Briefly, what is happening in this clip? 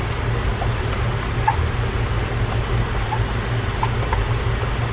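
Small screwdriver turning screws into the metal side plate of a Penn International 12LT lever-drag reel: scattered faint clicks and ticks.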